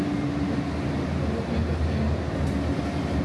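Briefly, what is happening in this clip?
Cabin ride noise of a Siemens S700 light-rail car running along the track: a steady rumble of wheels on rails.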